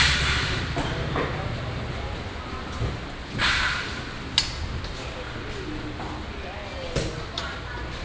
Futai St., Taishan Dist., New Taipei City - walking in the Street
bird sound, Traffic sound, Preparing for market operation, Traditional market